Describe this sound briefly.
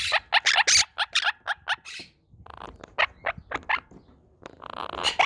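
Monk parakeets chattering and squawking in rapid, harsh runs.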